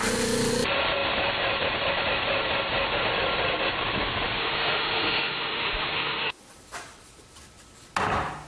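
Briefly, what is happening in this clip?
Wood lathe spinning a wooden blank while a hole saw bites into it to cut a rough sphere, a loud steady cutting noise with a motor hum in places. The noise changes abruptly several times.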